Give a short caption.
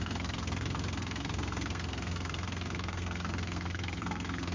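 A long-tail boat's engine running steadily under way, a loud continuous sound with a rapid, even beat.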